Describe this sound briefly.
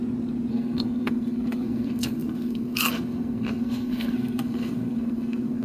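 A person chewing and crunching a forkful of a takeout lamb-and-rice bowl with pickles and olives, close to the microphone.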